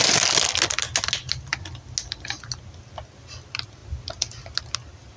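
Handling noise: a rustle for about a second, then scattered light clicks and taps that thin out.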